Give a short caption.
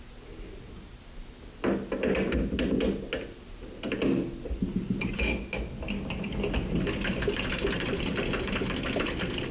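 Metal lathe work: a few sharp metal knocks and clicks.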